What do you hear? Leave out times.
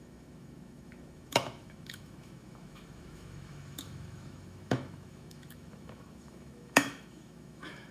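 A few sharp knocks and smaller taps of a beer can and a sauce bottle being set down and handled on a tabletop.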